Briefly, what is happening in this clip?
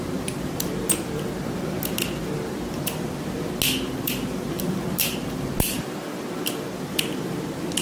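Small hard 3D-printed resin model-kit parts clicking and ticking as they are handled and snapped together at the joints.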